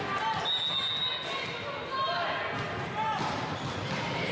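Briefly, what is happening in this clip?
Volleyball match sounds in a large gym: the ball being bounced and hit, with players and spectators calling out. Everything echoes in the hall, and there are a few brief high-pitched squeaks.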